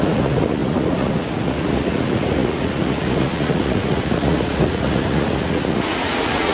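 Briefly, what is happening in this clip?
Steady rush of ocean surf with wind buffeting the microphone.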